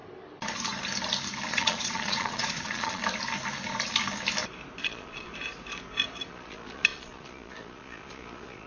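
Water running from a kitchen tap into a steel sink while a cat drinks from the stream, a steady rush that lasts about four seconds and cuts off suddenly. After it come a few faint light taps.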